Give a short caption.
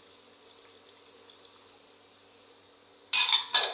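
A stainless steel plate is set down as a lid on a steel bowl.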